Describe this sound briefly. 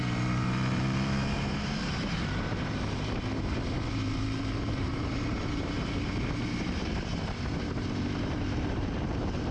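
Izh Planeta 4 single-cylinder two-stroke motorcycle engine running under way.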